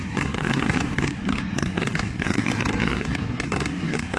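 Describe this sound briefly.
Aerial fireworks shells bursting.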